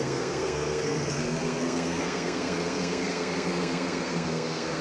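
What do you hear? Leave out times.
Speedway motorcycles' 500 cc single-cylinder methanol engines running laps on the track, their loud engine note rising and falling in pitch again and again as they go round.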